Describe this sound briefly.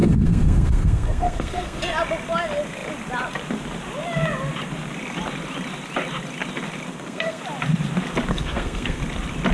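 High-pitched children's voices calling out in short wavering cries, heard while riding a mountain bike on a dirt trail.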